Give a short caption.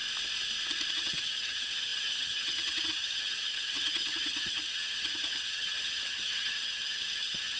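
Steady hiss of recording noise, with faint short low pulsed sounds a few times.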